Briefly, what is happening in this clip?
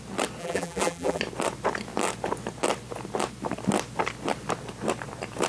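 Close-miked biting and chewing of a frozen chocolate-coated ice cream bar with crunchy bits in its coating.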